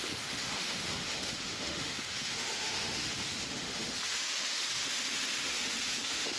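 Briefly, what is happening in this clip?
Mountain bike rolling along a dirt singletrack: steady tyre and trail noise mixed with wind buffeting the microphone.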